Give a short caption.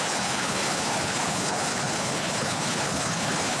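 Surf washing onto a beach.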